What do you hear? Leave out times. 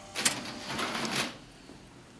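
A cash register's receipt printer buzzing steadily as it prints the bill.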